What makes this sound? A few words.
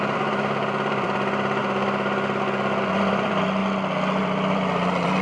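tractor engine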